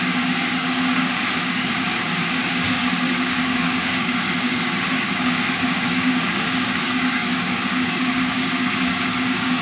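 Steady machine hum over a constant hiss, with one faint click about three seconds in.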